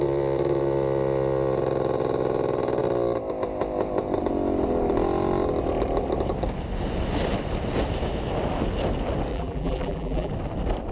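Honda ATV engine running at a steady pitch under throttle, then about three seconds in its steady note breaks off and the rest is a rougher, uneven engine sound mixed with wind rushing over the microphone.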